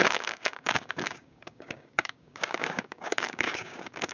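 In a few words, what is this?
plastic wrapper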